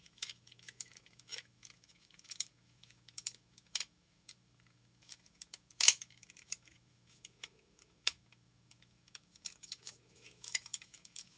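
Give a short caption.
Irregular clicks and clacks of the Metal Composite Zeta Plus figure's die-cast metal and plastic parts and joints as it is handled and transformed.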